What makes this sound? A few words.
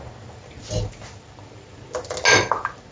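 kitchen knocks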